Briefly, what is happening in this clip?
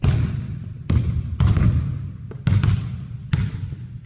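A basketball being dribbled on a hardwood gym floor.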